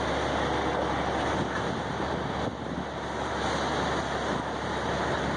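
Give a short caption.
Steady rushing outdoor vehicle noise, with trucks and road traffic running nearby, mixed with wind on the microphone.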